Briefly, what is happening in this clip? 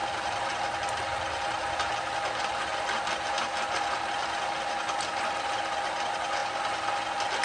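Geared-head drill press running in low gear at about 200 RPM, a 1.5-inch twist drill cutting into thick steel plate.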